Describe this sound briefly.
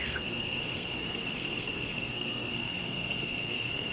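Tropical outdoor ambience: a steady, high-pitched insect drone runs throughout.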